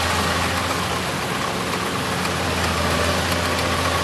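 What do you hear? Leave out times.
Rice combine harvester's engine running steadily under load as it cuts, with a deep hum.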